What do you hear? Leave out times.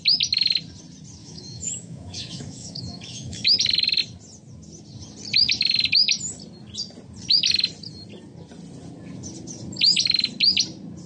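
Female prenjak calling.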